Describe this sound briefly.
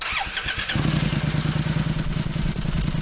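A few light clicks.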